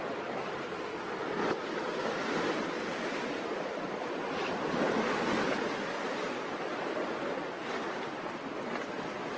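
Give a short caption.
Lake Ontario waves washing in and splashing against shoreline rocks.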